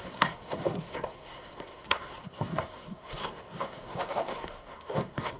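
Hands handling a styrofoam sunshade insert and its elastic bands against the plastic controller: irregular taps, clicks and scrapes.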